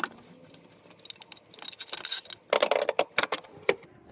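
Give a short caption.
Ratchet wrench clicking and metal tools clinking against metal in several short bursts while bolts are undone, with quieter stretches between the bursts.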